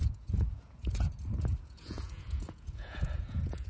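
Footsteps of a person walking on a tarmac road, about two steps a second, picked up by a handheld phone.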